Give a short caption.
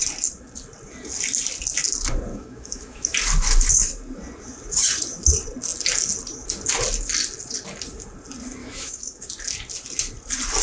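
Water poured from a stainless steel bowl over napa cabbage leaves in a steel mixing bowl, splashing and trickling in irregular spurts as the pour moves between the leaves.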